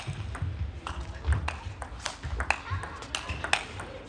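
Table tennis rally: the ball clicking sharply off the rackets and bouncing on the table, a quick, irregular run of several hits each second.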